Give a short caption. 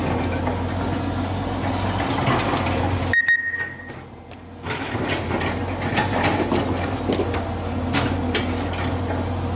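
Hydraulic excavator's diesel engine idling steadily, with scattered knocks and clinks.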